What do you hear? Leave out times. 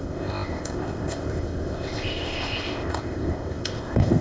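A person chewing and biting a meal of noodles, meat and rice.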